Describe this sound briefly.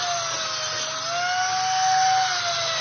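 Die grinder with a mounted abrasive stone, starting up and whining at high speed while it grinds the steel piston of a hydraulic breaker turning in a lathe.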